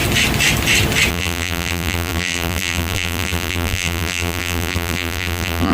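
Safety razor scraping through lathered stubble on the cheek in short, faint strokes, about three a second. A brief louder rustle comes near the end.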